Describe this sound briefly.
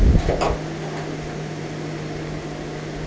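MIG welder tack-welding a small sheet-steel patch disc into a rust hole in a truck tailgate.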